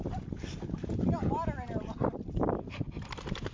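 Water splashing as a dog wades through shallow lake water, with a brief rising-and-falling voice about a second in.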